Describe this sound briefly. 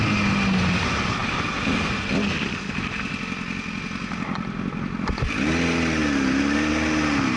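2005 Honda CBR1000RR Fireblade's inline-four engine running under way, its pitch rising and falling several times as the rider accelerates, eases off and changes gear, over steady wind and road rush.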